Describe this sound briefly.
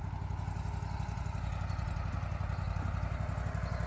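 Engine of a Ditch Witch 1820 walk-behind chain trencher running steadily.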